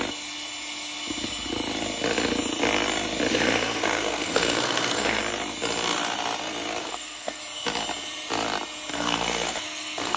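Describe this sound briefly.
Electric hand mixer running, its beaters whisking thick cake batter in a plastic bowl with a steady motor whine and frequent short knocks.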